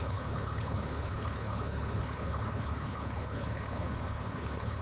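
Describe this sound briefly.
Swaraj 855 FE tractor's three-cylinder diesel engine running steadily under load as it pulls a Shaktiman rotavator through wet paddy mud.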